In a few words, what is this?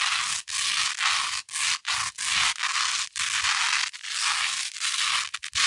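velcro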